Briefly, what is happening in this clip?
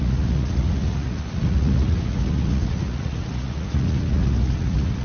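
Steady hiss of heavy rain.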